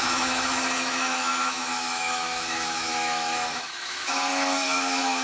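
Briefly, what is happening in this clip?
Stayer AGR24 large angle grinder with a 3 mm Hausen disc soft-starting.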